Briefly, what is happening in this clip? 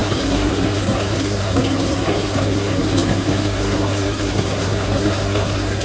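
Aquarium water trickling steadily, with a steady low hum underneath and faint scattered ticks.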